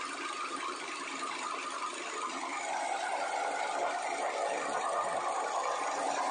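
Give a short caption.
Belt-driven grinding mill on a chaff cutter, run by an electric motor, grinding material to a fine powder with a steady running noise.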